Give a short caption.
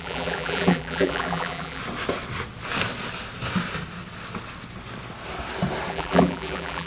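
Paper towel rubbing and rustling as it wipes out the plastic drain-filter housing of a Samsung front-load washer, faint, with a few light taps against the plastic.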